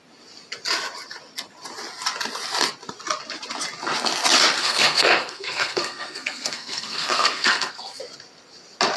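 Packaging of a box of baseball cards being torn open and handled: irregular crinkling and rustling of plastic wrap and cardboard with small clicks, loudest about halfway through.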